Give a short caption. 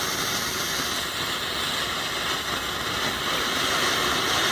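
Small Pyroart Glanzpunkte silver-star firework fountain burning, giving a steady hiss of spraying sparks.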